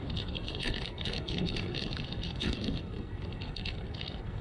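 Bicycle rattling as it rides over rough, cracked pavement, over a steady low rumble of tyres and wind, with two sharper knocks from bumps about half a second in and near two and a half seconds in.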